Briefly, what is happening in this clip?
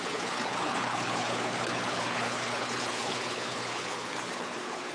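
Reef aquarium sump and filtration running: steady water splashing and trickling with a low hum from the pumps.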